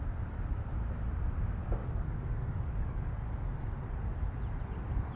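Gusty wind buffeting the microphone as a low, uneven rumbling rush, with a faint steady high-pitched tone above it.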